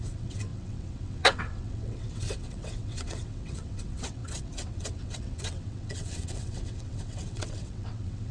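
A small angled lint brush scraping and tapping inside a sewing machine's bobbin area and around the feed dogs, making light, irregular clicks and ticks, with one sharper click about one and a half seconds in. A steady low hum runs underneath.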